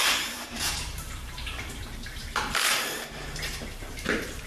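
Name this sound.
bolts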